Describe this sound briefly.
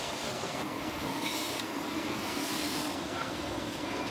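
Minced pork frying and sizzling in oil in a large wok, stirred and scraped with two metal spatulas, with scattered sharp clinks and scrapes of metal on the pan.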